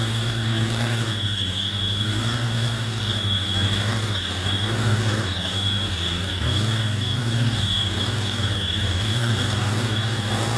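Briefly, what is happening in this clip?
Electric motor and propeller of a radio-controlled model aircraft, heard from a camera on board: a steady motor hum with a high whine above it, its pitch wavering as the throttle changes.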